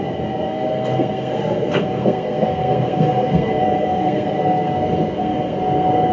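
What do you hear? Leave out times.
London Overground electric multiple unit running over curved track and pointwork, heard from the driver's cab: steady running noise with long, slowly falling whining tones and scattered clicks of the wheels over rail joints and points.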